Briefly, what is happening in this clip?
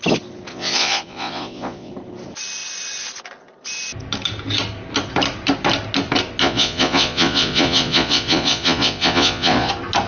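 Shop tool sounds: scattered handling clicks.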